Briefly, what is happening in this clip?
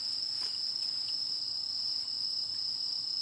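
Night chorus of crickets trilling in one continuous, steady high-pitched drone.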